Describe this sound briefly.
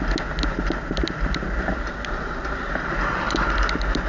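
Road and wind noise while riding along a road, with many small rattles and clicks from the ride and cars passing.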